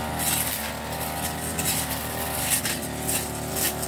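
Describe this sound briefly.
Backpack brush cutter's small engine running at high speed, its pitch wavering as the cutting head swings through grass and weeds, with many short ticks and clicks.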